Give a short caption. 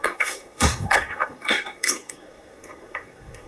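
Irregular clicks and knocks from a cordless circular saw being handled on a bench.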